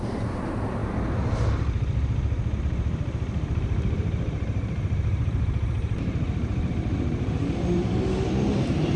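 Motorcycle engine and road noise heard from the rider's own bike while riding, a dense low rumble throughout, with the engine pitch rising and falling near the end.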